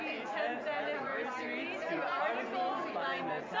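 Chatter of several people talking at once, overlapping voices in a crowded lobby, with a laugh near the end.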